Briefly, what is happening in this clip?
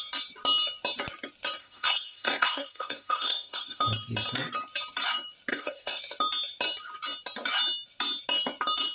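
A slotted spatula stirring and tossing vegetables in a cooking pan.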